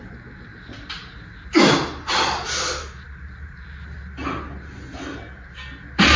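A man breathing hard with forceful exhales, several separate breaths, the loudest about one and a half seconds in and another near the end with a low thud. This is heavy breathing from the exertion of lifting heavy weights.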